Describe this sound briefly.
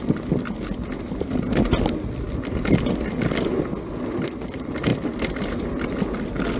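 Mountain bike riding down a dirt flow trail: tyres rolling over the ground with frequent rattles and knocks from the bike over bumps, and wind buffeting the microphone.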